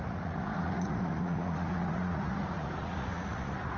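A steady low mechanical hum over outdoor background noise.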